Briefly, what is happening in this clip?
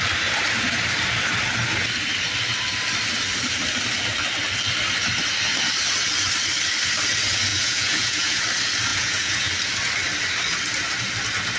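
HO scale model train rolling along its track.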